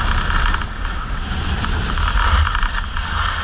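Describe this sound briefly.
Wind rushing and buffeting on the microphone during a downhill ski run, with the steady hiss and scrape of skis sliding over packed snow.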